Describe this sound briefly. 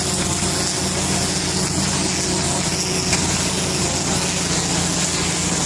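A heavy engine running steadily with a low, even hum, under a loud constant hiss.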